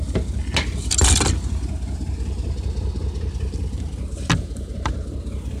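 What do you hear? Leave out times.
A vehicle engine idling steadily.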